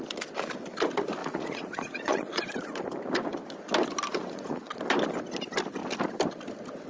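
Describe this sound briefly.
Split firewood being tossed by hand into a pickup truck bed.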